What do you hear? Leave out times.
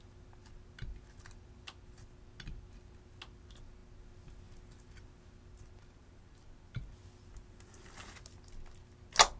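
Clear slime loaded with crushed eyeshadow being poked, stretched and squished by hand, making sharp clicking pops as air pockets burst.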